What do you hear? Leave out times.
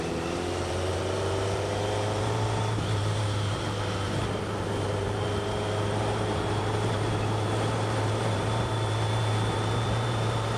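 BMW K1100LT's inline four-cylinder engine running.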